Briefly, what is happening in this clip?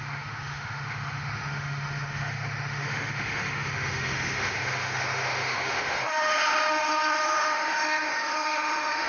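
Hyundai Rotem-built diesel-electric locomotive approaching and passing with a low engine drone.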